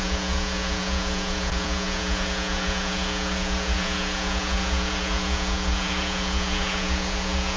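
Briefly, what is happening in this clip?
Steady electrical hum with an even hiss, unchanging throughout: the background noise of a wildlife camera's audio line, with no bird calls standing out.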